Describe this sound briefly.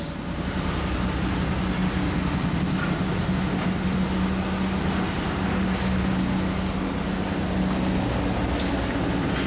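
Gasoline-powered jumping-jack tamping rammer running at full throttle, compacting soil, with a steady engine note.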